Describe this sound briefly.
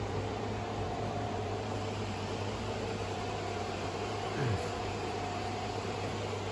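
Steady hum of a jewelry laser welder and its water chiller, powered on and idling between welds, with a faint steady whine above the low hum.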